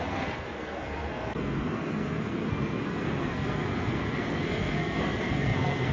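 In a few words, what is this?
train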